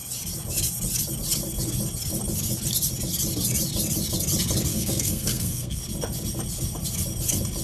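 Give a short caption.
Steel usuba knife blade rubbed back and forth by hand on a wet whetstone, a steady gritty scraping of repeated sharpening strokes.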